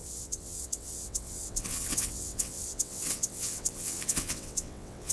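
Light, irregular ticking and scratching of a Sinai agama's claws on sandstone rock as it scuttles along, about three or four ticks a second.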